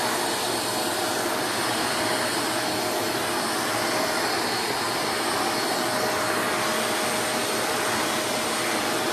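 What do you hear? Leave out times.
Canister vacuum cleaner running steadily, a loud rush of air over a constant motor whine, as its floor nozzle works over a tile floor.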